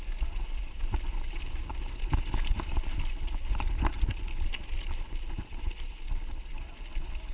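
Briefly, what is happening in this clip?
Mountain bike riding along a dirt road, heard through a handlebar-mounted camera: a steady low rumble from the tyres and frame on the rough surface, with frequent knocks and rattles as the bike jolts over bumps.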